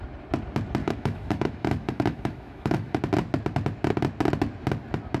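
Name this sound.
fireworks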